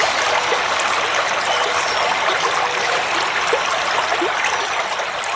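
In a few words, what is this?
stream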